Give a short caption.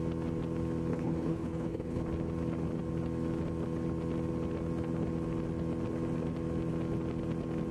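40 hp outboard motor running steadily at cruising speed while towing, its engine note holding one even pitch, with wind buffeting the microphone.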